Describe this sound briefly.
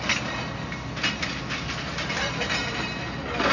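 Steel railroad tie plates clanking and clattering as a maintenance-of-way boom truck's electromagnet picks them up and drops them into its bin, over a steady low engine drone. Three louder clatters stand out.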